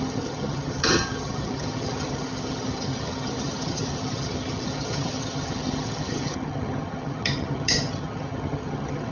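Onion-tomato masala frying in desi ghee in a stainless steel pot, giving a steady sizzle as it is stirred and cooks. There is one sharp knock of a utensil against the pot about half a second in, and two quicker knocks near the end.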